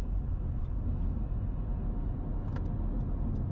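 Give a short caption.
Car driving on a highway, with a steady low rumble of road and engine noise.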